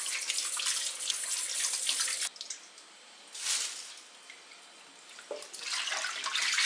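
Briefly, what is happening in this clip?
Kitchen tap running into a stainless steel sink while vegetables are rinsed under the stream.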